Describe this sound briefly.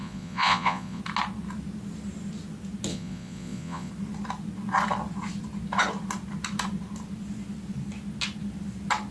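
Plastic toy walkie-talkie being handled, with scattered clicks and scrapes of its casing and battery cover.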